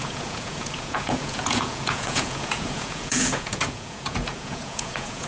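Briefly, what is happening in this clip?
Plastic K'nex rotary press being cranked through a print.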